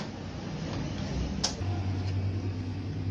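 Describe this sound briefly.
A few sharp clicks and taps of a TV circuit board and its plastic chassis frame being handled and fitted together, over a steady background noise.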